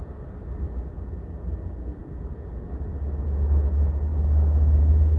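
Low background rumble under a faint steady room hiss, swelling louder for a couple of seconds near the end.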